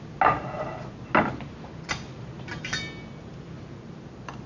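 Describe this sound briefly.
Plates and cutlery clinking: a handful of sharp knocks with a short ring.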